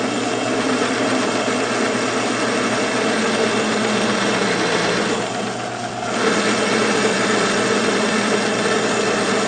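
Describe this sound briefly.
Old South Bend flat-belt lathe running with a twist drill cutting into steel held in the chuck, a steady motor hum under the grinding of the cut.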